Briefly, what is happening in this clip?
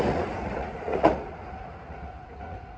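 Hiroshima Electric Railway 3900-series tram passing close.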